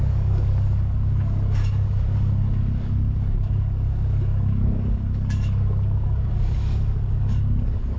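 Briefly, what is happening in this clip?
A small yacht's inboard engine running steadily as the boat motors into a steep chop, with wind buffeting the microphone and waves splashing against the hull now and then.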